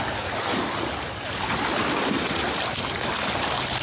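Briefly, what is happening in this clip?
Small Gulf of Mexico waves lapping and washing up on a sandy shore.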